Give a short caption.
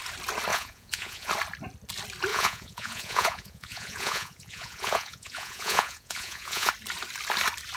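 Muddy water splashing and sloshing in a shallow puddle as a barefoot person wades and feels through it.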